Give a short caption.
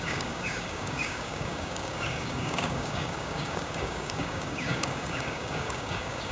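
Distant PKP Ol49 steam locomotive pulling away with its train.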